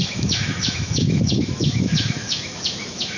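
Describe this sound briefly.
A bird calls in the background.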